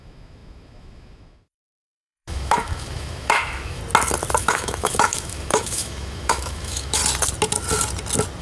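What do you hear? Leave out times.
Pommel of a Cavallini Explorer bushcraft knife hammering a clay brick.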